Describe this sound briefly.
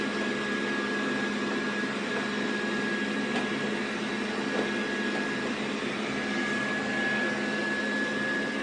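Xiaomi S10+ robot vacuum running steadily: an even fan and motor hum with a thin high whine.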